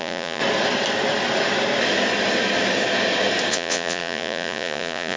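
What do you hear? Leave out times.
Steady loud roar of a high-output gas wok burner under a wok of boiling soup.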